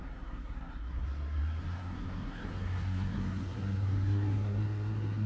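Car engine accelerating close by, its hum stepping up in pitch and growing louder, loudest in the second half.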